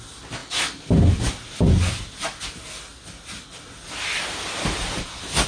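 Two heavy footsteps about a second apart, then a soft swishing of kimono cloth and feet sliding on tatami as a person kneels, with a couple of light taps near the end.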